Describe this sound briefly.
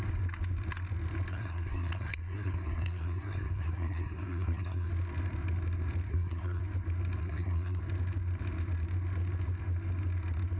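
Steady, loud low rumble of wind and road vibration picked up by a seat-post-mounted camera on a moving bicycle, with occasional faint clicks.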